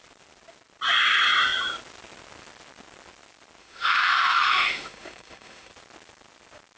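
A man breathing forcefully through one nostril, the other held closed with his fingers, in Anulom Vilom alternate-nostril pranayama. There are two breaths, each about a second long and about three seconds apart; the second is a little louder.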